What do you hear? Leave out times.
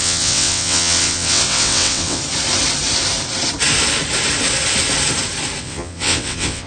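Kitchen tidying sounds: a plastic bag rustling and crinkling as it is handled.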